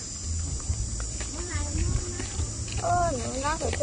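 A girl's high voice calls out with sweeping, rising and falling pitch in the last second, fainter voice sounds just before, over a steady low rumble.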